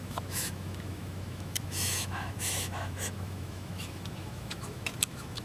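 A person eating star fruit dipped in chili salt: a few sharp, hissing intakes of breath around the middle, then a run of small clicks of mouth and knife sounds while chewing, over a steady low hum.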